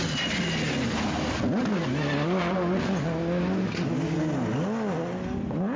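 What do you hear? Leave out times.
Subaru Impreza WRC turbocharged flat-four engine in a Skodaru Fabia rally car, driven hard.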